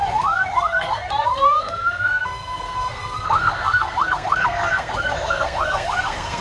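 Several fire-truck sirens sounding at once, their overlapping wails gliding up and down in pitch. Partway through, one switches to a fast yelp of about four sweeps a second. A low rumble runs underneath.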